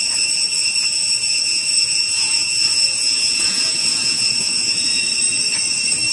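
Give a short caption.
Cicadas droning.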